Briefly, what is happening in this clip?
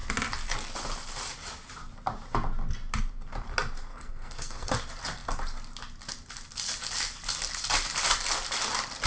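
Hockey trading card pack wrappers being torn open and crinkled by hand, in several irregular bouts of rustling.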